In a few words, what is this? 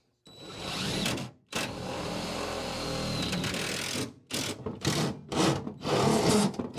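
cordless drill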